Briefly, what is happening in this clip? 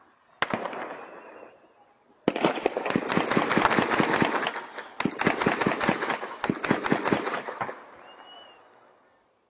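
Fireworks going off: two sharp bangs.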